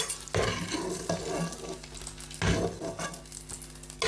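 Metal spoon knocking and scraping against a nonstick frying pan and a steel bowl as fried boiled eggs are lifted out of hot mustard oil, over a faint sizzle of the oil. The knocks come a few times, spaced irregularly, with the loudest cluster near the end.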